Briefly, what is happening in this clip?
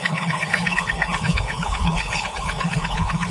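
Pulsed electromagnetic therapy loop on a horse's leg, giving off a steady, rapid, even pulsing buzz as the machine fires.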